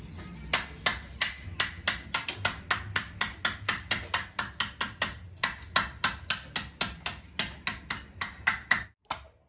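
Hammer striking rapidly and evenly, about four to five blows a second, with a short break about nine seconds in.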